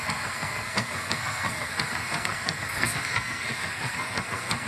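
1997 Kenmore top-loading washer in its agitate cycle: the agitator churns and sloshes a load of clothes through the water in quick, regular strokes over the steady run of the motor and drive.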